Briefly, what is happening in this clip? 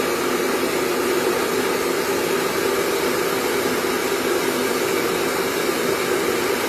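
Small household rice mill running steadily, milling paddy, with a loud even whirr.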